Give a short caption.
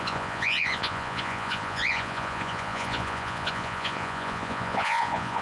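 Caged hens clucking.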